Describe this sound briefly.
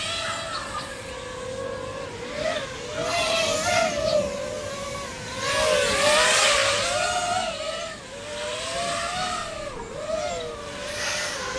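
6S FPV racing quadcopter's motors and propellers whining in flight, the pitch rising and falling with throttle.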